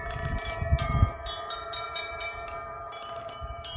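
Tuned chimes of an outdoor sound installation struck by hand: a quick run of strikes, several a second, whose clear ringing notes overlap and slowly fade.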